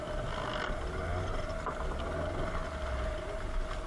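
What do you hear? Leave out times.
Bamboo oars working a small wooden fishing boat through choppy sea.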